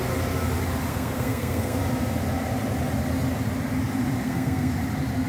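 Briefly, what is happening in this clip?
Compact street sweeper running past with a steady engine hum, working its kerbside brush.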